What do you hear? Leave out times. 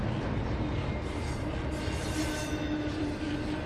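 Double-stack intermodal freight train's well cars rolling past close by: a loud steady rumble of steel wheels on rail, with a thin steady whine riding over it.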